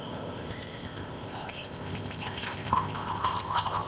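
Whisky being poured from a glass bottle into a tumbler: a faint trickle of liquid that grows louder near the end.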